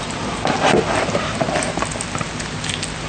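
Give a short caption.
Metal spoon stirring and mashing curry sauce and rice in a plastic ready-meal tray: soft wet squelching and scraping, with irregular clicks and taps of the spoon against the tray.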